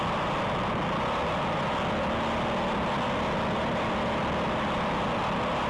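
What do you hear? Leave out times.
Onboard sound of a Briggs & Stratton LO206 kart's single-cylinder four-stroke engine running hard at racing speed, loud and continuous with small rises and falls in pitch.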